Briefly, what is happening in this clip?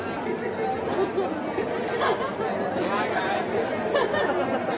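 Indistinct chatter of many voices filling a large hall, steady throughout.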